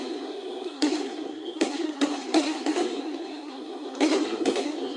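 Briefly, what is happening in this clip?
Aerial firework shells bursting, a rapid, irregular string of sharp bangs.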